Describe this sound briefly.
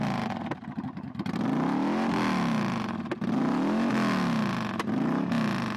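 Harley-Davidson V-twin motorcycle engine idling with an even pulsing beat.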